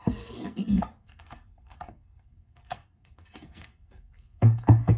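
Tarot cards being handled: scattered soft clicks and rustles of cards, with a brief low murmur of a voice near the end.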